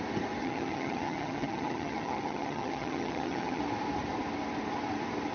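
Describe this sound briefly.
Motorcycle engine of a motorodillo rail cart running steadily as the cart rolls along the track, with the rumble of its rollers on the rails.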